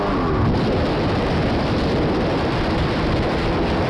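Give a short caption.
Motorcycle engine running steadily at low revs.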